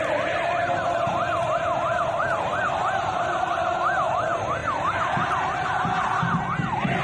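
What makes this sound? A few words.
police siren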